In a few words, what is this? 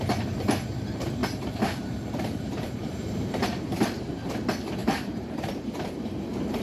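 passenger train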